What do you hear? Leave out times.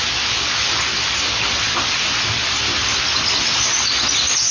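Steady rain falling on leaves, with songbirds chirping and twittering over it in several bursts and a thin high call repeated through it.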